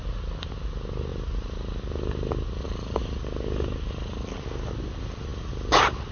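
Domestic cat purring faintly, a low steady rumble that swells and eases with its breaths. Two short rustles come near the end.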